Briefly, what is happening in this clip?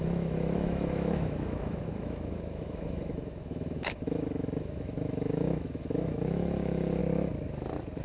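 Dirt bike engine running and revving up and down with the throttle, its pitch rising and falling over the rough trail.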